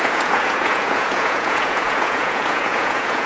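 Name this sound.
applause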